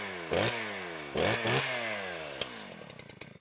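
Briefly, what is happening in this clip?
Small gasoline engine revved hard several times, its pitch dropping after each blip of the throttle.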